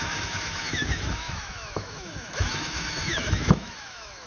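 Hand-held electric drill boring holes through a Kydex sheet into plywood in two bursts, each a second or two long. After each burst the motor's whine falls in pitch as it slows.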